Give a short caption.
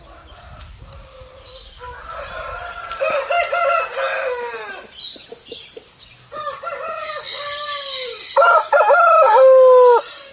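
Aseel roosters crowing, several drawn-out crows overlapping one another.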